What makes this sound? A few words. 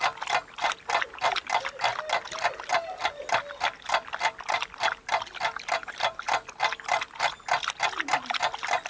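dog licking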